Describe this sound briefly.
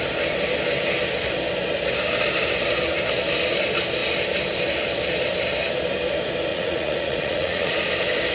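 Dental lab handpiece running steadily with a bur grinding a metal implant bar. The high grinding hiss swells and eases several times as the bur is pressed on and lifted off the metal.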